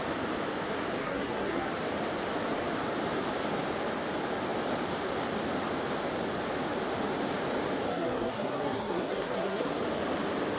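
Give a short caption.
Steady rush of a large, fast-flowing river.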